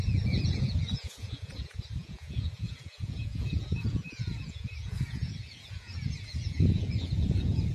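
Wind buffeting the microphone in uneven gusts, strongest at the start and again about six and a half seconds in, with many small birds chirping faintly in the background.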